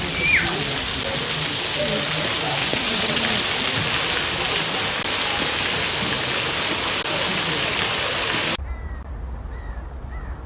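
Steady rushing hiss of a waterfall and stream running through an icy canyon, with a short high call about half a second in. It cuts off suddenly about eight and a half seconds in, leaving a much quieter background of a low rumble and a few faint bird chirps.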